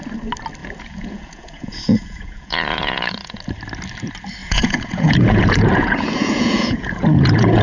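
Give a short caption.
Scuba diver breathing through a regulator underwater.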